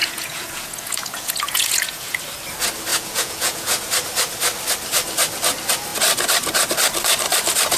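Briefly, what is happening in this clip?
Raw green mango being grated on a handheld metal grater.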